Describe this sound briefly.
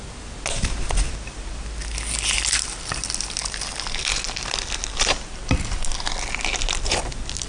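Slime being mixed and kneaded by hand with clay, sprinkles and beads worked in: an irregular run of sticky crackling and crunching with many quick sharp clicks.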